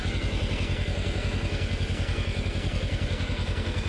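Kawasaki Versys-X 300's parallel-twin engine idling with the bike at a standstill, a steady, even pulsing beat.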